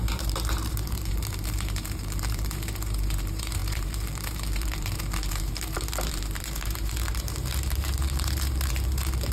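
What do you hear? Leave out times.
Rice being stir-fried with a wooden spatula in a honeycomb-textured stainless steel pan, the spatula scraping and tapping against the metal over a light sizzle.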